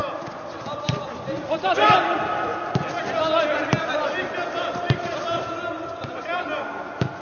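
Footballers' shouts and calls, loudest about two seconds in, with the ball being kicked about seven times in short sharp thuds. The sound echoes in a large indoor football hall.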